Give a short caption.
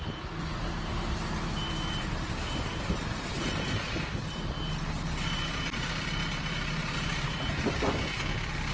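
A MAN tanker truck reversing.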